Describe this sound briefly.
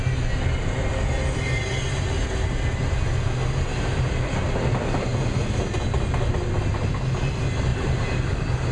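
Loaded double-stack container well cars of a freight train rolling past: a steady, loud rumble of steel wheels on the rails.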